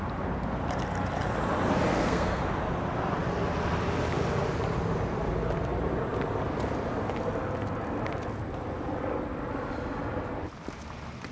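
Outdoor traffic ambience: a steady hum of road traffic that swells about two seconds in, then drops away abruptly near the end.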